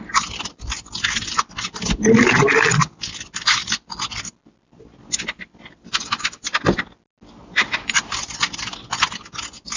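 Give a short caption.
Computer keyboard typing, sped up: a quiet, fast, dense clatter of key clicks broken by short pauses.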